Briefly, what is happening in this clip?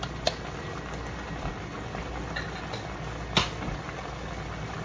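Menudo stew bubbling steadily in a pot on the stove, with scattered sharp clicks.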